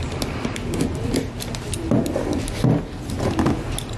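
Utility knife slitting the clear seal on a phone box: scattered small clicks and scrapes of the blade, with two louder knocks about two and two and a half seconds in.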